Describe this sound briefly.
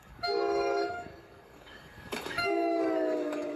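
Horn on the leading NJ Transit Multilevel cab car sounding four blasts, the grade-crossing signal, the last one dropping in pitch as the train reaches the crossing.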